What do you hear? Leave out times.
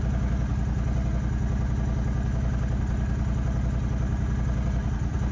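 Honda Rebel 1100 DCT's parallel-twin engine idling steadily in neutral, just started, while its dual-clutch transmission relearns after a reset.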